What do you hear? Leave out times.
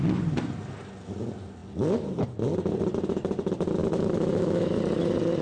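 Race car engine revved in neutral, the throttle blipped over and over in a quick, regular rhythm, each rev rising and falling in pitch.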